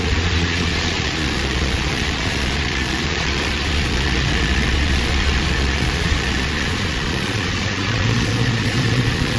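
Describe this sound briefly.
Steady road traffic on a rain-soaked highway: tyre hiss on the wet road over a low engine rumble.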